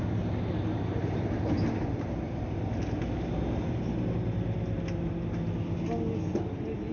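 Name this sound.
bus engine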